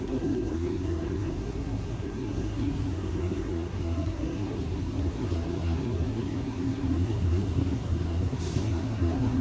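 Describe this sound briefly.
Ride noise inside the RBDe 4/4 I 222 electric railcar under way: a steady rumble of the running train with a hum that fades and returns, and an occasional faint click.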